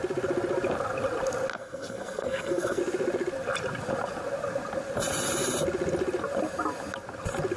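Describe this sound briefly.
Underwater sound of a scuba dive heard through a camera housing.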